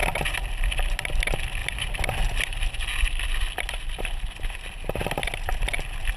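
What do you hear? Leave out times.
Mountain bike rolling fast down a loose gravel road: tyres crunching over stones, with frequent sharp rattles and knocks as the bike jolts over bumps, under a steady low rumble.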